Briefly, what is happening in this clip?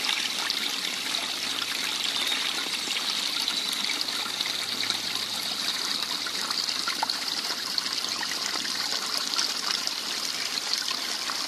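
Steady rushing sound of running water with scattered faint ticks, even throughout.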